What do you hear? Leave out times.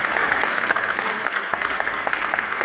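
Audience applauding, with individual claps standing out in a dense, steady patter.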